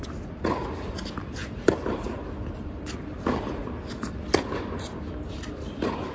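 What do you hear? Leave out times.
Tennis rally on an indoor court.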